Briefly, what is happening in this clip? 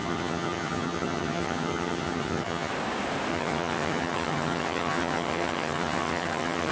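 Floodwater of the South Esk River rushing through the gorge: a steady, dense rush of white water.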